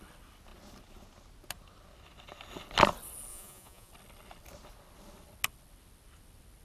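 One loud splash about two and a half seconds in, a big fish striking at a topwater frog lure on the surface and missing it. Two sharp clicks, one before and one after.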